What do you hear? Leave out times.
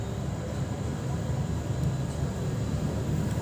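Thin plastic wrapping crinkling briefly a few times as it is handled, over a steady low background rumble.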